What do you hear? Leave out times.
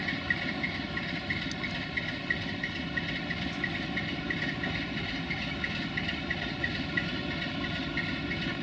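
Sulzer V12 diesel engine of a CFR 060-DA (LDE2100) diesel-electric locomotive running steadily at idle, an even throb with no change in speed.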